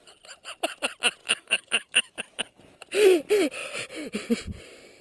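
A man breathing hard and fast in quick gasps, about four or five a second, after landing a big fish. About three seconds in come two louder voiced gasps, and then the breathing trails off.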